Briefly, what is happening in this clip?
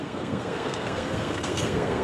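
Freight cars of a train shoved backward by Union Pacific GP40-2 diesel locomotives rolling slowly over a road grade crossing: wheels clacking over the crossing and rail joints, with thin wheel squeal, growing steadily louder.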